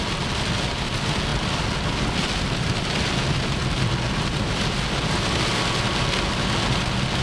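Rain and strong wind beating on a moving car, heard from inside the cabin: a steady rush with a low, even drone of engine and road noise underneath.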